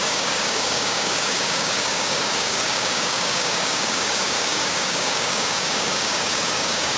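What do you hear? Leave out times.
Waterfall cascading over boulders: a steady, loud rush of falling water, even and unbroken.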